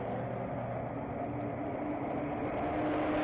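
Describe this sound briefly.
Touring race car engine running hard at high revs along a wet straight, over a steady hiss.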